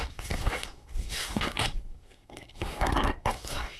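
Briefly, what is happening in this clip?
Thin paper pages of a large hardback book turned quickly by hand, one after another: a continuous run of short papery swishes and flutters.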